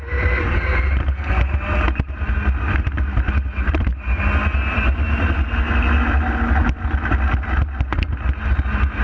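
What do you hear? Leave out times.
Onboard sound of a small electric race kart at speed: the motor and drivetrain whine rises and falls in pitch as it speeds up and slows for the corners, over a heavy rumble of wind and vibration on the microphone.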